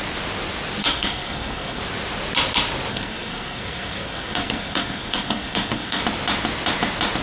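Fingertip clicks on a 12-key membrane keypad as time is keyed in: two pairs of sharp clicks, the louder pair about two and a half seconds in, then a quick, even run of about three presses a second from about four and a half seconds in.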